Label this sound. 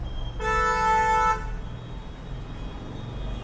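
vehicle horn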